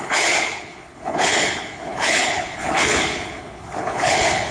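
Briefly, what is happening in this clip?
Karate kata techniques.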